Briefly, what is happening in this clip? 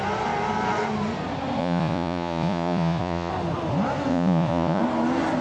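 Autocross racing buggy engine at full race pace on a dirt track, its revs climbing and dropping back again and again as it drives through corners.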